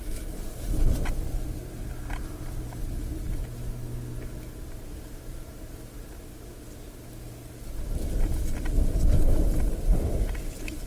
Dungeness, Romney Marsh, UK - Blustery Resonance
Miniature microphones inside plastic waste on the beach. Wind.
England, United Kingdom, 17 September 2010, 17:18